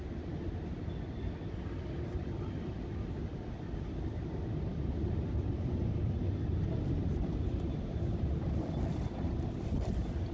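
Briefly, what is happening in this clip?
Steady low rumble of road and engine noise from a car being driven.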